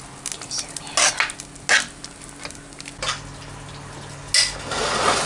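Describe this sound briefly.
A metal spoon stirring tomato sauce in a frying pan.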